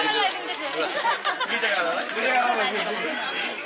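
Several people talking at once in overlapping chatter, with a few short clicks near the middle.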